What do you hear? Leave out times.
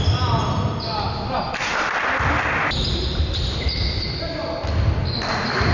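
Basketball game sounds in a large gym hall: a ball bouncing on the court, many short high-pitched squeaks from sneakers, and players' voices.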